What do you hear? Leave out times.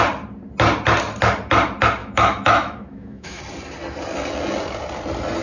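Pine board being worked by hand. First comes a small wooden-bodied saw cutting the dado kerfs across the grain in quick short strokes, in three stretches.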